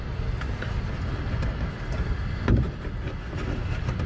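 A plastic push-in retainer clip being worked into a truck's plastic fender liner by hand, with one sharp click about two and a half seconds in, over a steady low background rumble.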